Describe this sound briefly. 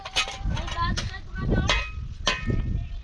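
Boys singing together and clapping their hands in a steady rhythm.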